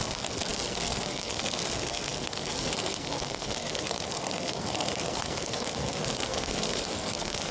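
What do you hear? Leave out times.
Steady rain falling on a city street, a dense hiss of rain with many small drop ticks.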